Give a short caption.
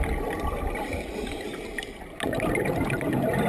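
Underwater rushing and bubbling of turbulent water in a strong current, muffled through the camera's underwater housing.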